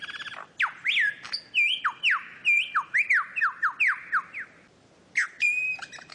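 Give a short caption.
Bird-of-paradise calling.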